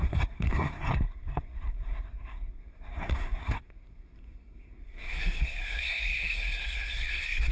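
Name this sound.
zipline trolley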